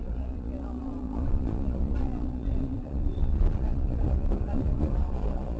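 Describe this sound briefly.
Running noise of a JR West 103 series electric train heard inside its cab.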